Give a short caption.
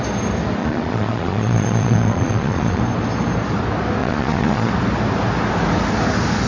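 City street traffic: cars and other motor vehicles running and passing, a steady wash of road noise under a low engine hum.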